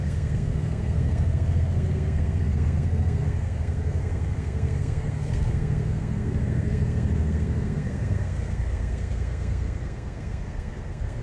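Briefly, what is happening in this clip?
Alexander Dennis Enviro 400 MMC double-decker bus heard from inside while on the move.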